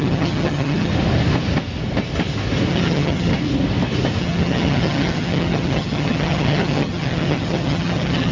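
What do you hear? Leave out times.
Open-top freight wagons rolling past close by: a steady rumble of wheels on rail, broken by a constant run of wheel clicks over the rail joints.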